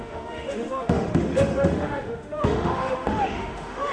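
Wrestlers' bodies hitting the ring canvas: three sharp thuds, about a second in, past halfway and near the end, mixed with shouting voices from the crowd.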